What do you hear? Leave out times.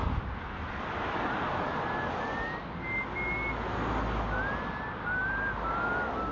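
Cars passing one after another on a city street, each one swelling and fading, while a person whistles a tune of separate held notes over the traffic.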